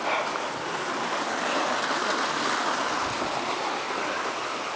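Water rushing steadily in a small stream, a little louder in the middle.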